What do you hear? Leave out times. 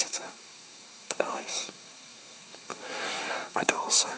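A man whispering, reading aloud in soft unvoiced phrases with short pauses and small clicks between words.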